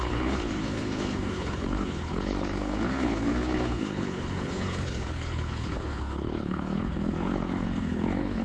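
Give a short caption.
Engine running, its pitch rising and falling again and again as it revs up and eases off, over a steady low drone.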